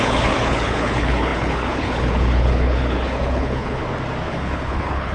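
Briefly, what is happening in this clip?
Diesel city bus driving away.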